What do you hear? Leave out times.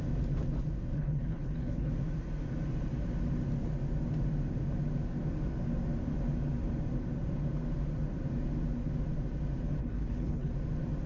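Mazda Roadster (MX-5) driving at a steady speed: a steady engine hum with road rumble, holding an even pitch with no gear changes.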